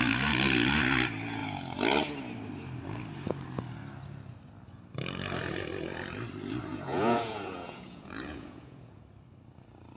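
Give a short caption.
Motocross dirt bike engines revving up and down through the gears as they ride the track.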